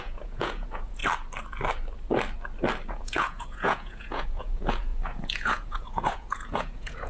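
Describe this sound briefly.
Close-miked chewing and crunching of a mouthful of sesame seeds with passion fruit: a dense, continuous stream of small crackles and clicks.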